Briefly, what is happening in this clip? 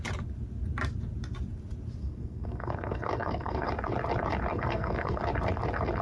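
A small stick stirring and scraping glue on a piece of cardboard.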